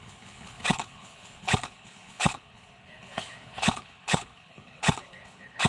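Airsoft gun firing single shots: nine sharp cracks at a steady pace of about one every three-quarters of a second, one of them fainter than the rest.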